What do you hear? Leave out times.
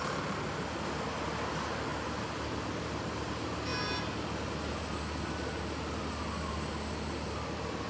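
Inside a moving city transit bus: steady engine drone and road noise through the cabin, with a faint whine that rises and falls in pitch several times.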